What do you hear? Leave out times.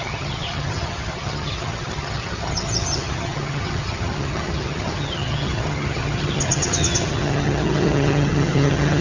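Birds chirping in short, repeated calls over a steady low outdoor rumble.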